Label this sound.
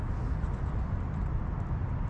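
ambient rumble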